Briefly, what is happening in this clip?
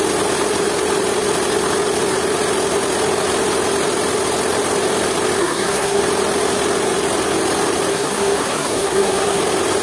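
Jiangdong 8 hp single-cylinder diesel engine running steadily, driving a coffee grinder through a flat belt.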